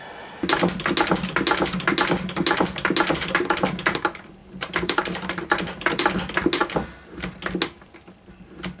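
Hand-powered Drummond Bros shaper taking a finishing cut on a small metal clamp. Rapid clicking and scraping runs as the tool is worked across the workpiece, with a steady low ringing underneath. There is a short pause about four and a half seconds in, and a few scattered clicks near the end.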